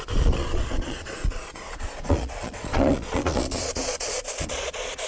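Rubbing and rustling of a handheld camera being carried, with uneven low thuds from footsteps.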